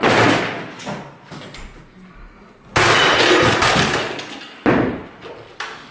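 Field hockey stick smashing a wooden table and a plastic drone: four hard crashing blows a second or two apart, each followed by clattering debris, the last one lighter.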